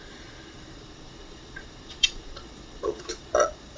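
A pause in a home voice recording: faint room tone. In the last two seconds come a few sharp clicks and short vocal sounds.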